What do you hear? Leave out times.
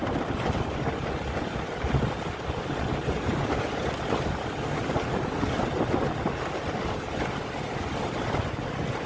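Steady rush of wind on the microphone mixed with tyre rumble over hexagonal concrete paving blocks from a vehicle riding along the street.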